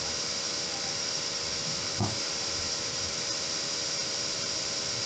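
Steady room tone: microphone hiss with a faint hum, broken once by a short low thump about one and a half seconds in.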